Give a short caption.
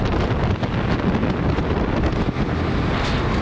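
Honda 270 cc single-cylinder four-stroke engine of a Sodi SR4 rental kart running hard at racing speed, with wind buffeting the microphone.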